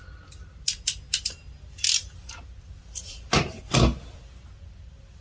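Hand crimping tool squeezing a cable end onto a control cable: a run of small, sharp clicks, then two loud clacks close together about three and a half seconds in, as the end is crimped on.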